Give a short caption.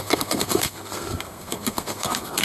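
Stone flake sawing and scoring around a peeled hardwood arrow shaft to cut it to length.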